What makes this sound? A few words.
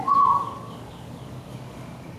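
bird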